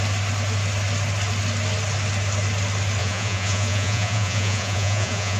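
Steady kitchen background noise: an even hiss over a constant low hum, with the gas stove lit under the wok.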